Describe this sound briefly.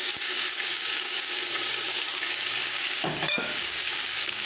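Beef stew meat searing in hot bacon grease in an enamel stock pot: a steady sizzle as the meat is stirred.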